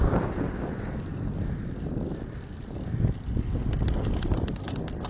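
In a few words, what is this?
bicycle wind noise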